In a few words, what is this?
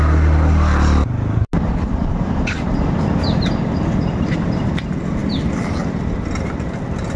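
vehicle engine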